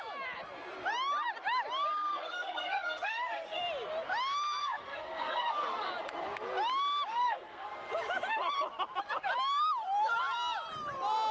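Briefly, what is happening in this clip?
Large crowd of spectators cheering and shouting, with many overlapping whoops and yells that rise and fall in pitch.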